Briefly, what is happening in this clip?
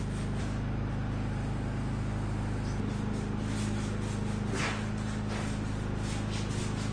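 Construction tool sounds: a drill driving screws into corrugated metal sheeting and a nail gun firing into wooden trim, in many short stop-start bursts and knocks.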